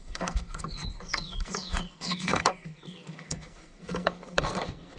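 Sharp clicks and rattles of hands working the wiring connector off the back of a Triumph Tiger 800's headlight bulb, with a bird calling in a run of short falling whistles about a half to two and a half seconds in.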